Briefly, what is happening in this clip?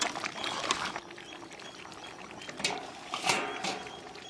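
Chicken legs in masala gravy bubbling and sizzling in a large iron kadai over a wood fire.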